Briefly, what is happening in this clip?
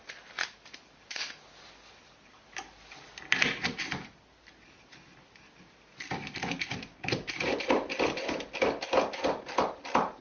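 Hand screwdriver driving wood screws through a plywood vise base into a bench top: scattered clicks and knocks of the tool against metal and wood.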